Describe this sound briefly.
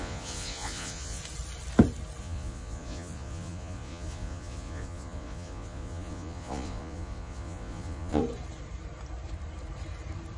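Adobong pusit (squid in soy-vinegar sauce) simmering in a pot with a steady bubbling and sizzling.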